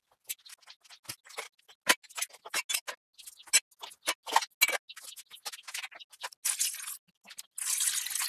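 Brass blowtorch parts clinking and knocking against each other and a plastic bowl in a quick string of sharp clicks. About six and a half seconds in, liquid cleaner is poured over them from a plastic bottle, a steady splashing hiss as it foams.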